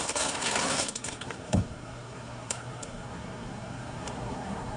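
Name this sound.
clothing rustle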